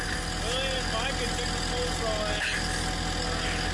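An engine idling steadily. A faint voice comes in partway through, and there is one short sharp click a little after halfway.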